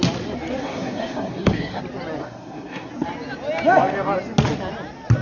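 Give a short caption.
A volleyball is struck by hand in a rally.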